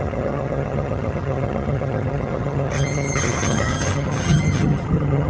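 An engine idling steadily, with a series of high-pitched metallic squeals from about two and a half to four and a half seconds in and a few low thumps near the end of them.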